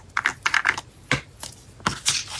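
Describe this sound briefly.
Paper strips and craft supplies handled on a table: scattered, irregular light taps and rustles as a strip of design paper is picked up and a glue bottle is brought to it.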